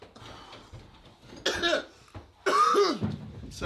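A person coughing hard twice: a short cough about one and a half seconds in, then a longer, louder one about a second later.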